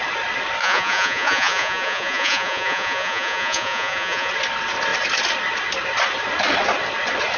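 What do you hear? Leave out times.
Screwdriver and hand tools working the screws of a 1948 Chevrolet Delco-Remy starter's switch during disassembly.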